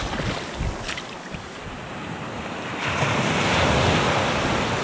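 Shallow surf washing in over a sandy beach, with a wave swelling up about three seconds in, and wind buffeting the microphone.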